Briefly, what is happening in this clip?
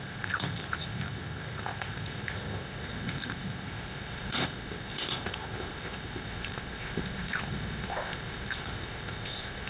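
Close eating sounds: quiet chewing of soft scrambled eggs and rice, broken by a few sharp clicks of metal cutlery.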